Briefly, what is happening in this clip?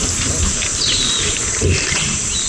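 Outdoor ambience with many short, falling bird chirps scattered throughout, and a few low thumps.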